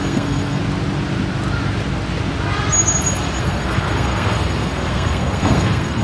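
Steady low rumbling background noise, with one brief high chirp about three seconds in.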